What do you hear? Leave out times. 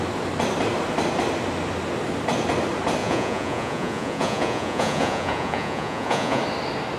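Train wheels clacking over rail joints in an echoing station.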